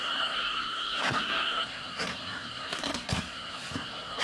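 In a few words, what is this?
frog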